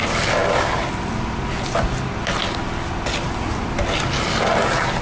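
A spatula stirring a thick, grainy scrub paste in a stainless steel bowl: soft scraping and rubbing about half a second in and again near the end, with a few light clicks between.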